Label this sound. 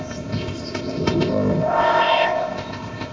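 toy train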